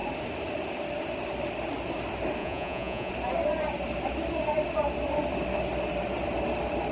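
Steady mechanical drone in an airliner's jet bridge and cabin during boarding, with a faint murmur of passengers' voices.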